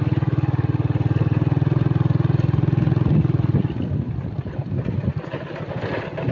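Small motorcycle engine running steadily while the bike is ridden, then dropping in level about three and a half seconds in.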